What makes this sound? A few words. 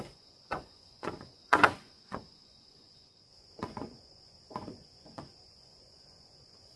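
hand saw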